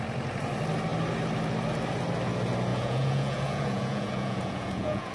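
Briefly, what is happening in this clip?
Tümosan 9115 tractor's diesel engine running steadily under load while pulling a five-furrow plough through stubble.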